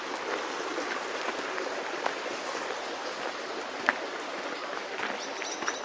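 Outdoor ambience: a steady rushing hiss with scattered light clicks, and a bird's quick high chirps repeating from near the end.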